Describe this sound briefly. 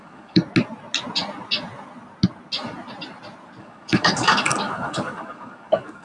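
Clicking at a computer: scattered sharp single clicks.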